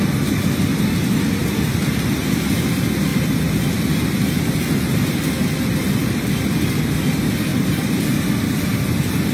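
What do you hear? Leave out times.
Heavy rainstorm: a steady, low rumbling wash of pouring rain and wind that does not let up.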